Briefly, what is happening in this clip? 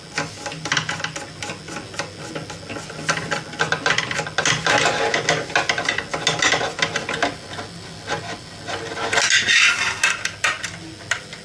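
Small screwdriver turning a screw in a metal mounting bracket.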